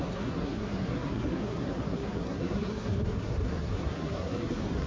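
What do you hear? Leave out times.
Wind buffeting the microphone in uneven gusts over a steady rush of noise from a river running high.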